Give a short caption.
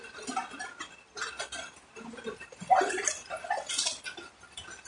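Irregular small splashes and drips of water, with scattered sharp clicks and knocks.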